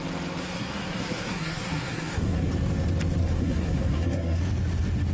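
Steady running rumble of a moving passenger train heard from inside the carriage. The low rumble grows louder about two seconds in.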